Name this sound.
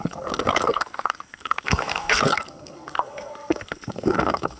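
water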